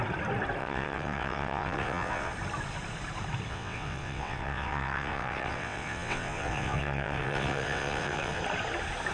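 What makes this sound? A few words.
scuba bubbles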